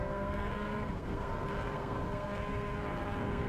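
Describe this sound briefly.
Yamaha Tracer 900's inline-three engine through an open, straight-piped exhaust, pulling hard at full throttle.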